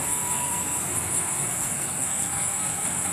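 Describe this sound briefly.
Steady high-pitched insect chorus, a fast, even pulsing that does not let up, with occasional short faint whistles.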